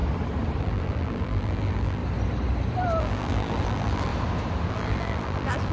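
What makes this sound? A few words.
traffic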